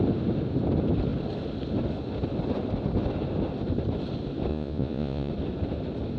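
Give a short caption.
Wind buffeting the microphone over the rush of water past the hulls of a Cirrus F18 catamaran sailing fast, with irregular knocks from the chop.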